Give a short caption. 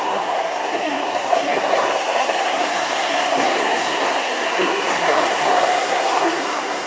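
Limited express Shirasagi electric train pulling into the platform and braking to a stop.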